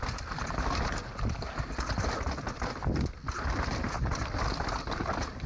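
Downhill mountain bike rattling over a rough dirt trail, with tyres crunching and the chain and frame clattering over bumps. Wind rumbles on the microphone.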